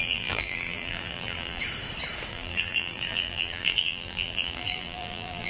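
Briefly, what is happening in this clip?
Outdoor insect chorus.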